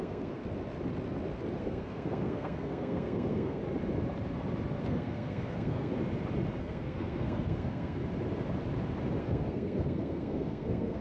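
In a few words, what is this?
wind and vehicle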